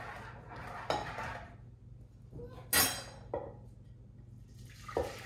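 Kitchen utensils working: a wire whisk scraping and tapping in a mixing bowl and a metal ladle against a saucepan. One sharp, loud clank about three seconds in, then two smaller knocks.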